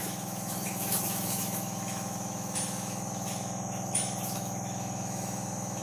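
Steady low electric hum with a thin, high-pitched whine, from a water purifier's RO booster pump running, with a few light plastic clicks of parts being handled.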